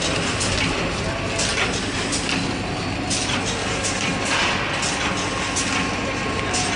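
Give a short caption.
Rotary bag-feeding packing machine running.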